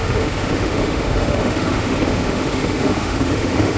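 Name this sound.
boat engine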